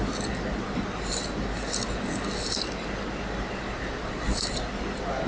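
A few faint, scattered clicks of a computer keyboard and mouse as text is edited, over a low steady hum.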